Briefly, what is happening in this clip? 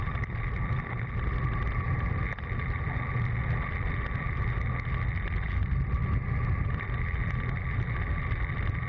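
Wind rushing over a bike-mounted camera's microphone at riding speed: a loud, steady low rumble, with a thin steady hum above it.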